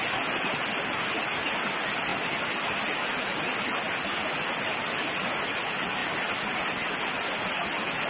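Steady, even background hiss with no speech and no distinct events.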